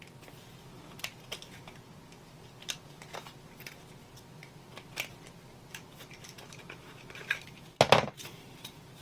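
Scattered light clicks, taps and short scrapes of a small metal hand tool working the edge of a freshly hole-sawn hole in a dash panel. The loudest cluster comes about eight seconds in.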